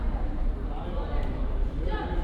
站越站人行地下道, Hsinchu City - Walk in the underground road
Walk in the underground road, Traffic sound, The train runs through